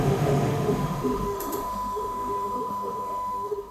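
Steady background hum with a thin, constant high whine, slowly fading. About one and a half seconds in, a quick double click of a computer mouse as the file-save dialog is navigated.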